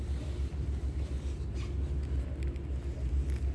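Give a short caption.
Steady low rumble of an ES2G (Siemens Desiro RUS "Lastochka") electric multiple unit running along the line, heard on board.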